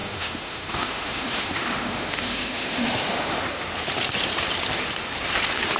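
Downhill mountain bike on a dirt trail: tyre noise over a steady outdoor hiss, with a few sharp clattering knocks that grow more frequent in the second half as the bike comes close.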